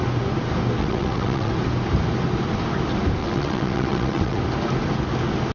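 Steady low rumble and hiss of cockpit noise inside an Airbus A321 on the ground, cutting off abruptly near the end.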